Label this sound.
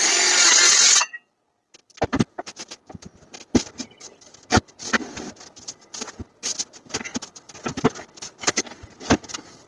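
circular saw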